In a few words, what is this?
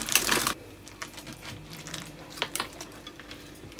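chocolate chips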